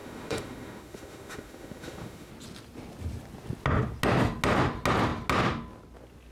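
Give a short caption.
A leather punch being driven through a belt strap with a poly maul.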